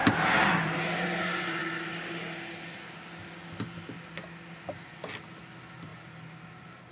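Plastic welder melting plastic into a hole in a plastic sled: a steady low hum with an airy hiss that is loudest over the first two seconds and then fades, and a few faint ticks.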